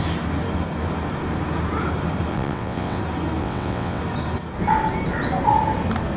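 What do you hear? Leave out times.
Birds calling outdoors.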